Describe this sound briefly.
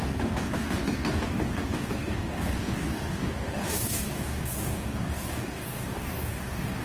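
Double-stack container freight train's well cars rolling past, a steady heavy rumble of wheels on rail.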